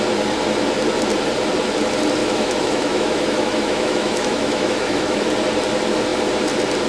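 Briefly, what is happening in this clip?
TIG welding arc from a PrimeWeld TIG225X on quarter-inch stainless steel: a steady hiss with a constant hum running under it, unbroken while the torch holds the arc on the joint.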